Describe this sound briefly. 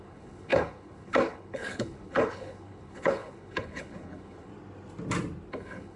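Chef's knife cutting tomatoes into wedges on a plastic cutting board.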